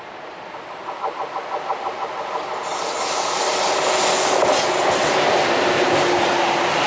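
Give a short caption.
An ÖBB class 1116 Taurus electric locomotive hauls a rolling-highway freight train of lorries on low-floor wagons past.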